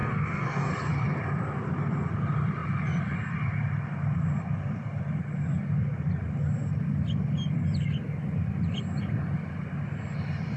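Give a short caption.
Distant airport noise.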